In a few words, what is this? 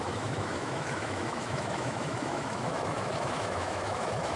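stream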